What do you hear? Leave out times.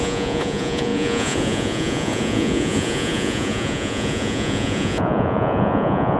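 Military aircraft engines running on a flight line: a steady turbine whine over a continuous roar, changing abruptly several times.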